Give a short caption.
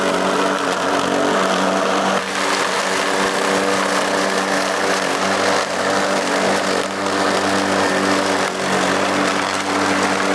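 Corded electric rotary lawn mower running steadily as it is pushed through long grass, a continuous motor hum with a steady whine.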